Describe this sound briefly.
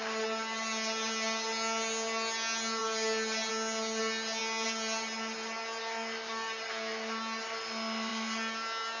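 Electric quarter-sheet palm sander running steadily with its pad pressed on a wooden deck board, sanding off a mill stamp.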